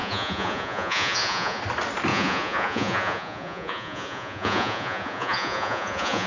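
Table tennis balls striking paddles and the table, irregular sharp clicks, several with a brief high ping, echoing in a large hall.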